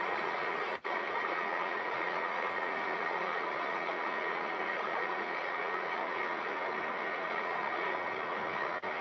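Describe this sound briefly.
Steady crowd applause in an old archival speech recording, played back over loudspeakers, with two brief dropouts in the recording.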